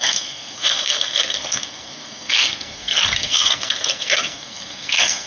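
Small blanched clams in their shells (siput biji nangka) dropped by the handful into a wok of chilli sauce, the shells clicking and clattering against each other and the pan in irregular bursts.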